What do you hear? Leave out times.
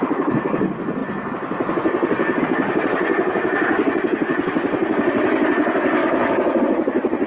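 CH-47 Chinook tandem-rotor helicopter flying close overhead, its rotors beating in a rapid, steady chop.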